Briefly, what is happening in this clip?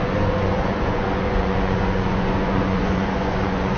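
Spray booth extraction fan running steadily: a constant hum with a few steady tones.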